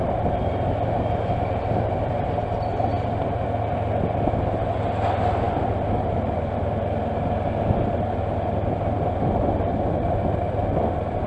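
Kawasaki Versys motorcycle being ridden at low speed, its engine and road noise making a steady, unbroken rumble.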